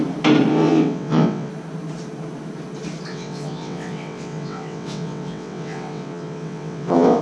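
Kitchen crockery clinking: a ceramic mug knocked about half a second in with a short ringing, a lighter click just after, and a louder knock near the end as the mug is set down on the counter.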